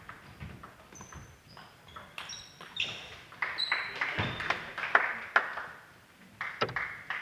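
Table tennis balls clicking off bats and tables in rallies at two tables, the knocks coming in quick runs, with several short high-pitched squeaks in between, likely shoes on the hall floor.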